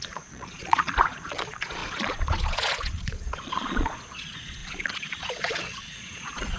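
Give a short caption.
Kayak paddling.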